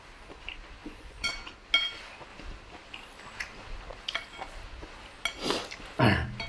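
Metal spoon clinking against a bowl while scooping soup, with two sharp ringing clinks about a second and a half to one and a half seconds in and a few lighter taps. Near the end comes a louder mouth sound of eating that falls in pitch.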